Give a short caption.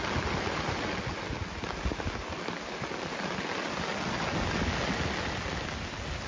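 Heavy rain pouring down: a steady, dense hiss of a downpour.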